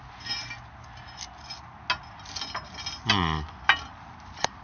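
Hand tools clinking and tapping against the steel steering and frame parts under a truck: several sharp metallic clicks spread through a few seconds.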